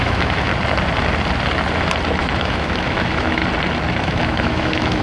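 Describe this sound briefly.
Brush fire burning through dry grass and scrub on a hillside: a steady rushing noise dotted with many small crackles.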